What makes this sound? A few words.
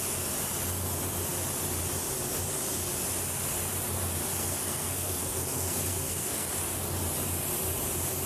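spray gun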